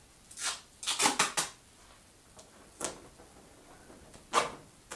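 Several short rustles and scrapes of a sheet of stiff paper and tape being handled: a quick cluster of three or four about a second in, then single ones near the middle and near the end.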